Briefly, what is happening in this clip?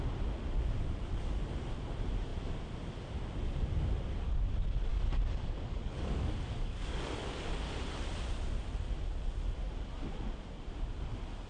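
Storm surf breaking and crashing against a seawall, a continuous rushing wash of water, with strong wind buffeting the microphone.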